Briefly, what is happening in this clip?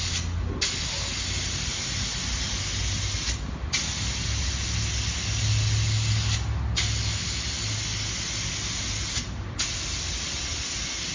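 Gravity-feed spray gun on an air hose, hissing steadily as it sprays a rear projection screen coating onto window glass.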